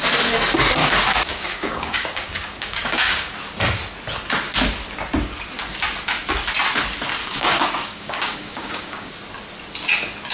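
Siberian husky puppy jumping down from a sofa onto the floor with a thump about half a second in, then scattered light knocks and taps as it moves about on the laminate floor.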